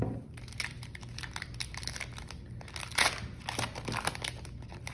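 Foil wrapper of a Pokémon TCG booster pack crinkling as it is handled and torn open by hand: a dense run of irregular crackles, loudest about two and a half seconds in.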